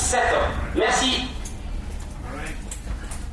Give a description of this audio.
Taking the ferry from Rosslare to Cherbourg.